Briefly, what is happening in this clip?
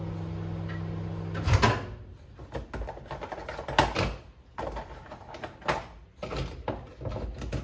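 A microwave oven hums steadily while it runs.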